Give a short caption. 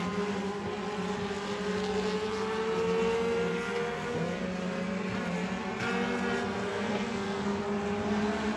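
Dirt-track race car engines running laps on a clay oval, their pitch rising and falling as the cars accelerate out of the turns and lift into them.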